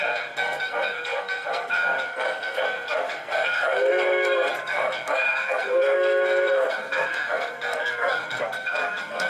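MTH O-gauge model Pennsylvania steam locomotive's sound system blowing its chord whistle twice, a short blast about four seconds in and a longer one about a second later, over the steady rapid clicking and running noise of the train rolling along the track.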